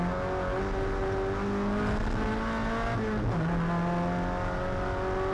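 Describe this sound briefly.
Spec Miata's 1.8-litre four-cylinder engine running hard under race load.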